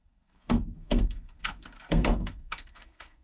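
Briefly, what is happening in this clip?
Bathroom wall cladding being cut by hand around a round fan hole: a string of irregular sharp clicks and knocks.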